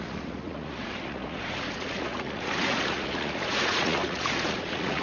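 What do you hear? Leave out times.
Small outboard motor pushing an inflatable dinghy along at a steady speed, with water rushing and spraying past the hull and wind on the microphone.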